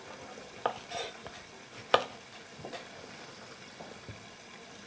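Kitchen knife halving tomatoes on a wooden cutting board: a few sparse knocks of the blade against the board, the sharpest about two seconds in.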